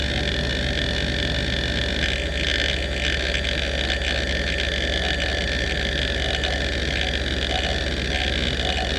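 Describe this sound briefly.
NEC D3724 426 MB single-platter hard drive running hdmotion, its head actuator seeking back and forth in a sweeping pattern: a continuous buzzing seek chatter that pulses in a regular rhythm, over the steady whine of the spinning platter.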